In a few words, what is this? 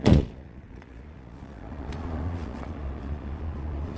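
tonneau lid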